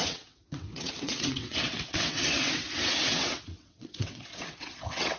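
Wrapping paper being torn and crinkled off a present, in rustling bursts over about three seconds.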